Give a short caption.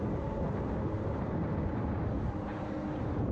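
2002 Sea-Doo GTI's two-stroke engine pulling away.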